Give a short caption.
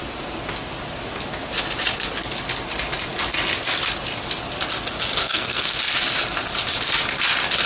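Instant noodle blocks sitting in a frying pan of steaming hot water, with a steady faint hiss.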